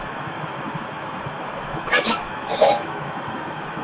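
Sheet-metal cover of a Commodore 2031 disk drive being lifted open: a click at the start, then two short scrapes a little over two seconds in.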